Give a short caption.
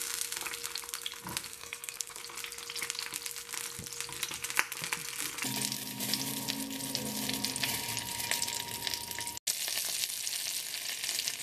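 Zucchini frying in hot oil in a pan.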